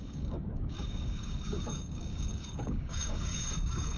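Tsunami SaltX 4000 spinning reel working under load from a hooked tarpon, with wind rumble on the microphone.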